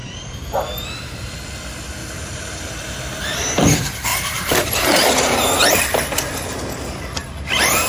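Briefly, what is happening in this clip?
Electric RC monster truck (Traxxas Revo 2.0) driving on asphalt: its motor whine rises and falls with the throttle, with tyre squeal as it turns.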